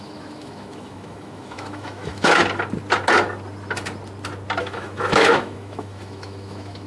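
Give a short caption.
A stepladder being carried and set up: light clicks and rattles.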